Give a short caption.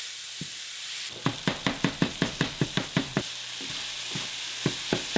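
Beef sizzling as it fries in a pan.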